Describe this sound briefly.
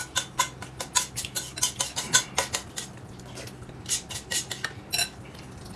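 Eating utensils clinking and scraping against a bowl during a meal: a run of quick light clicks.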